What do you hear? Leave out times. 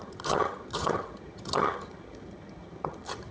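Kitchen knife mincing garlic on a wooden cutting board.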